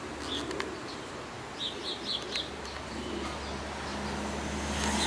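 A motor vehicle's low rumble, growing louder through the second half as it passes, with a few short bird chirps in the first half.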